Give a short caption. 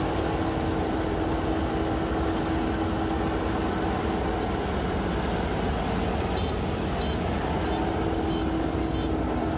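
Kubota crawler combine harvester running while harvesting rice, its diesel engine and threshing machinery making a steady, loud mechanical drone.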